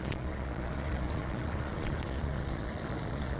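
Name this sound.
ambient noise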